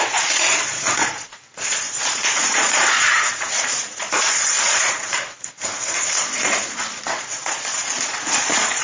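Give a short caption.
Handling noise from unboxing a graphics card: packaging rustling with light irregular clicks and taps.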